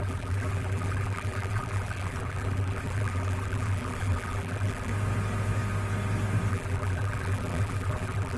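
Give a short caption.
Steady low electrical hum with a faint hiss and a few fixed higher tones, unchanging.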